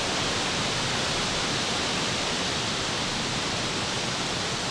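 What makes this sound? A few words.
hiss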